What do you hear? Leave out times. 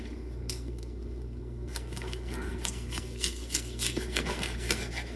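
A chef's knife sawing back and forth through a roasted turkey breast with a browned, seasoned crust: a run of faint, quick scraping strokes as the blade cuts through the skin and meat.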